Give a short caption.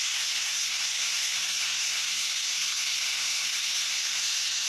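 Handheld compressed-air spray gun spraying continuously: a steady, unbroken hiss of air and spray.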